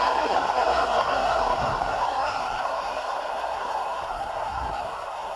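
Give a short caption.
EP07 electric locomotive and its train of passenger coaches passing at speed.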